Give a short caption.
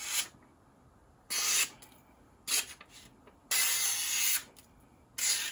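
A freshly sharpened kitchen knife slicing through a sheet of paper to test its edge: about a dozen short, hissing cuts.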